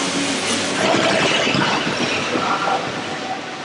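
Indoor pool hall ambience: a steady, reverberant background hiss with faint, indistinct voices.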